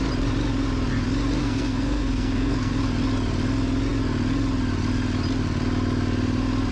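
KTM 1090 Adventure's V-twin engine running steadily at a moderate pace on the trail, its pitch wavering slightly with the throttle, over a continuous rush of noise.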